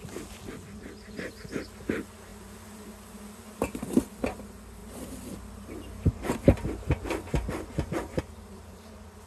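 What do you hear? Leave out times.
Honey bees buzzing steadily around an opened hive, a colony agitated by the disturbance and heavy smoking.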